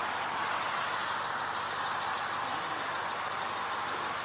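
Steady vehicle noise from trucks and road traffic: an even, continuous rush with no rise or fall.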